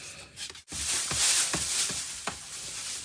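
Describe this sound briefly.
Plastic wrapping on a pack of picture cards crinkling and tearing as it is opened, with scattered light taps as the cards are handled and set down on a hard table.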